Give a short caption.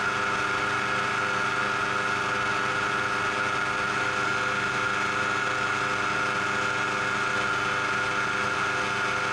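Paramotor engine and propeller running steadily in cruise flight, a loud, even drone that holds one pitch with no change in throttle.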